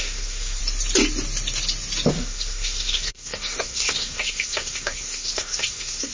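Water splashed into a plastic box of dry ground spices three times, about a second apart, then a spoon stirring the wet spice paste with many light quick clicks and scrapes.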